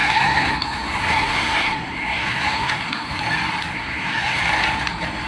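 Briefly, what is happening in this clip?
Battery-powered toy Airbus A380 plane driving across a tile floor: its small geared electric motor whirs steadily, with a constant high tone, and the sound rises and falls in loudness as it moves.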